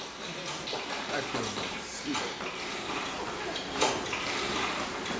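Light clattering with a few sharp knocks, about one and a half seconds in, about three and a half seconds in and near the end, over faint murmuring voices.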